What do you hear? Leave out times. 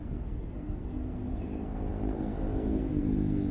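Street traffic: a steady rumble of engines and road noise.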